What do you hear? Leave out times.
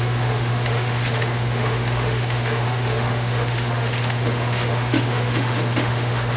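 O gauge model trains running on tubular three-rail track: a steady low electrical hum from the locomotive motors and transformer, with faint clicking of wheels over the rail joints.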